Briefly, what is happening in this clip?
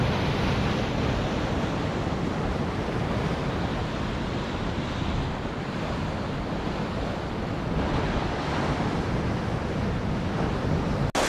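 Surf breaking and washing onto a sandy beach, with wind rumbling on the microphone.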